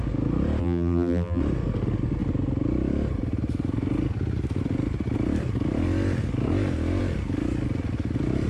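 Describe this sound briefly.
Dirt bike engine running as the bike is ridden off-road, the engine note rising and falling with the throttle throughout.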